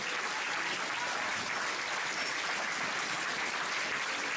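A large audience applauding steadily, with no break in the clapping.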